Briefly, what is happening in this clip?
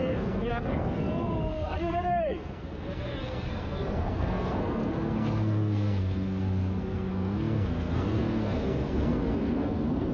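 Sea-Doo jet ski running under way, its engine pitch stepping up and down several times as the throttle changes, with water rushing and spraying in the wake and wind buffeting the microphone.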